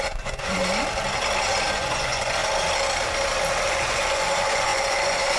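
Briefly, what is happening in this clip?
Electric hand mixer running steadily at one speed, its beaters whisking eggs in a glass bowl.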